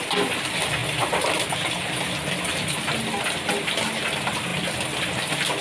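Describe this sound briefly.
Heavy rain falling steadily, an even hiss.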